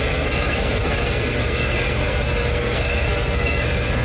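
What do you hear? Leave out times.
Diesel switcher locomotive's engine running steadily as it moves away along the track.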